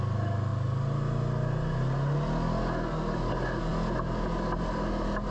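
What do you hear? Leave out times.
Kawasaki Teryx KRX 1000 side-by-side's parallel-twin engine running under way, its pitch wavering up and down with engine speed.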